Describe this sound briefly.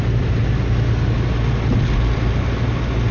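Steady engine hum and road noise inside a moving car's cabin.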